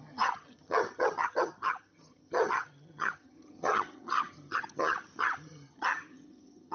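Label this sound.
dog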